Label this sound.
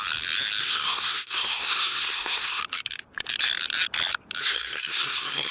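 fishing reel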